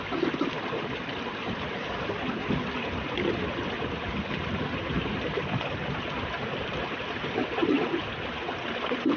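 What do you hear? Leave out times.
Shallow rocky stream trickling steadily, with a few sharp clinks and knocks of metal cookware and a plate being handled.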